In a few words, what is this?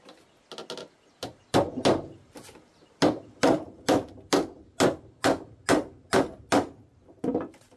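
wood chopping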